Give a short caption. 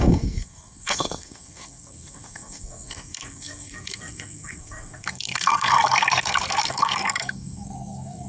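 Wooden spoon stirring a thin, watery mixture in a bowl, the liquid sloshing in a couple of swishes.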